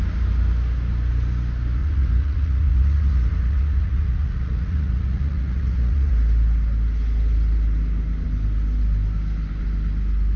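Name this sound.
rumble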